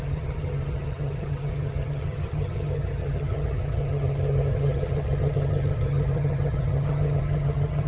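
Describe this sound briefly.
2017 Shelby GT350R's 5.2-litre flat-plane-crank V8 idling steadily.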